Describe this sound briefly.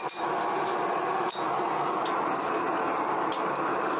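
Gas forge burner running with a steady rushing noise.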